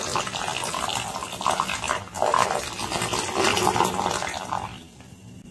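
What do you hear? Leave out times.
Cornflour-and-water paste poured in a stream into a pot of boiling soup.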